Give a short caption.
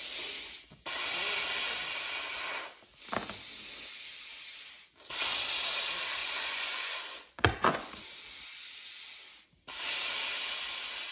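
A man blowing hard into a rubber glove to inflate it by mouth.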